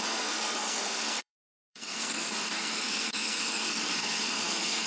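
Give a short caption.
Plasma cutting torch of a CNC H-beam cutting robot cutting steel.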